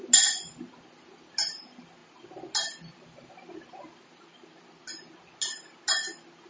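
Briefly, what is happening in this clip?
A metal spoon clinking against a ceramic bowl while a chopped-vegetable salad is mixed: about eight short, ringing clinks at irregular intervals.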